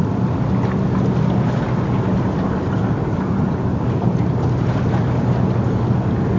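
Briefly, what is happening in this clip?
A steady, low engine drone holding a constant pitch, with light wind on the microphone.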